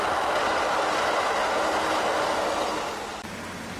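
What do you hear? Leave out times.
Kintetsu Osaka Line electric train going by.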